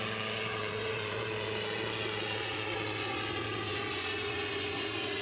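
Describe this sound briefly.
Propeller aircraft's piston engine running in a steady drone, its pitch sinking slightly.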